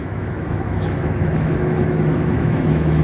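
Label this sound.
engine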